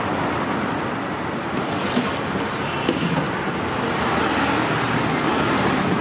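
Steady road traffic noise, a continuous rush of passing vehicles.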